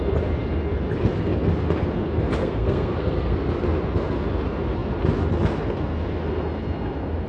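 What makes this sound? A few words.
fireworks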